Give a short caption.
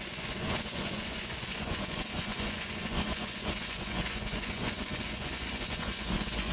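Electric arc welding: the arc gives a steady crackling hiss.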